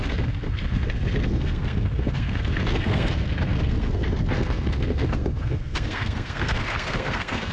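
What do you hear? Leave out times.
Heavy wind rumble on the microphone during a fast downhill descent, with a continuous clatter of knocks and rattles as the bike runs over rough, rocky ground.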